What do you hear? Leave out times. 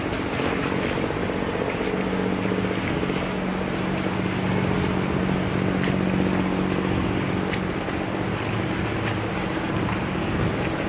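Wind on the microphone over lapping water, with motorboats running in the distance.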